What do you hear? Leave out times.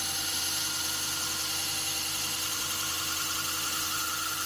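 Power tool running steadily with a high whine over a low hum.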